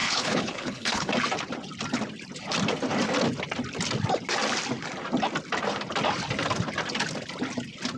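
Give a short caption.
Water lapping and sloshing against the hull and outriggers of a drifting outrigger boat, with irregular small splashes and knocks and no engine running.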